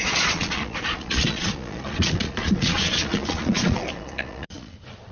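Empty plastic jugs knocking, thudding and scraping as a kitten scrambles on and inside them, a string of irregular short hollow knocks that cuts off about three-quarters of the way through.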